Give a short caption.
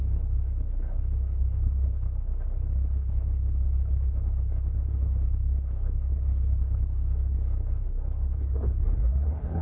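Opel Corsa A GSI rally car's four-cylinder petrol engine heard from inside the cabin, idling with a steady low rumble while held at the stage start.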